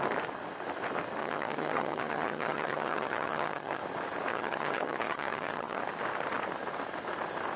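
Vehicle driving on a gravel road: steady tyre noise on loose gravel with many small ticks of stones, and wind on the microphone.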